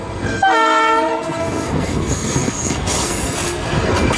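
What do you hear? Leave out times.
Diesel locomotive's air horn sounding a series of long and short blasts as the train passes close by. Between the blasts comes the low rumble of the train and the clatter of its wheels over the rail joints.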